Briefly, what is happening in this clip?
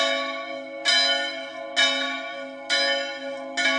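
Two swinging church bells, tuned D and F (cast by Pasquale Marinelli of Agnone and Peppino Mari), ringing a festive full swing peal.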